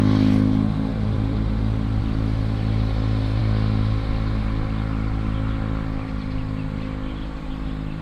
大埤池產業道路, Dawu Township - Bird and Dog
Mountain Settlement, Bird call, Traffic sound, Dog barking
Binaural recordings, Sony PCM D100+ Soundman OKM II
Taitung County, Taiwan